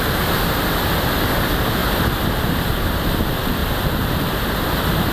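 River water pouring steadily over a low weir and churning into white water below it.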